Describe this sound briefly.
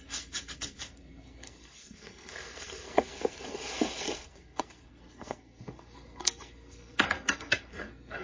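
Crinkling and tearing of a foil package being handled and opened by hand, with light knocks and rustles of paper plates being set out on a counter.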